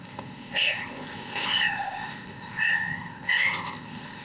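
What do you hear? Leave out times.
Cat meowing.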